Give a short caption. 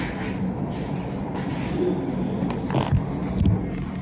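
Belongings being handled and packed.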